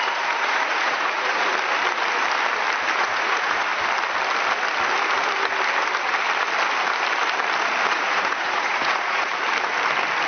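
Crowd applauding steadily: dense, even clapping.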